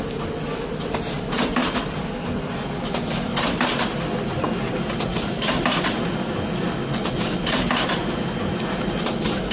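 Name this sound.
packaging machine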